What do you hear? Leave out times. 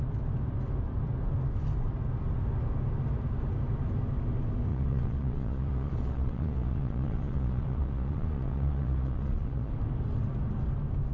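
A VW Golf Mk5's 2.0 TDI PD four-cylinder diesel engine pulling hard on track. Road and tyre noise run underneath it, and the engine note rises and falls with the revs.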